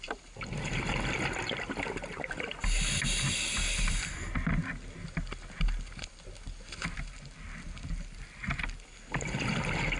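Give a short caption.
A scuba diver breathing through a regulator underwater.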